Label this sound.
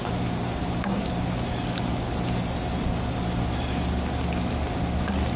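stirring spoon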